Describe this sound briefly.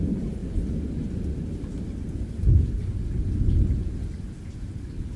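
Thunder rumbling over steady rain.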